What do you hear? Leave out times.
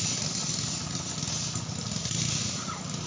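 Small 6.5 hp engines of ketinting longtail racing boats running hard at full throttle, a continuous buzzing engine noise that swells and dips in loudness.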